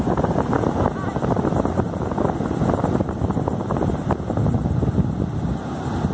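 Wind buffeting the microphone in heavy gusts over the steady wash of rough surf breaking on the beach.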